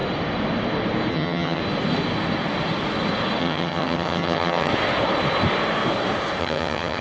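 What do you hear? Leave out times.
Jet engines of a Boeing 767-300ER at takeoff thrust: a steady roar as the airliner rolls down the runway and lifts off, slowly fading as it climbs away.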